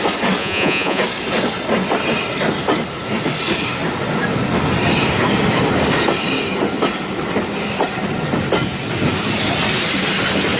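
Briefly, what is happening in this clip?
A steam locomotive working hard as it pulls a passenger train away.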